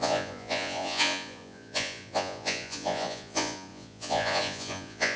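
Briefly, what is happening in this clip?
Slotted metal spatula scraping and clacking against an aluminium pressure-cooker pan in about a dozen uneven strokes, stirring whole spices and a bay leaf in hot ghee and oil, which sizzle lightly.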